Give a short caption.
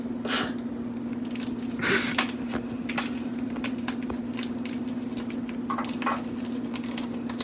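Small plastic clicks and crinkles from handling and prying open a strip of tiny plastic paint pots.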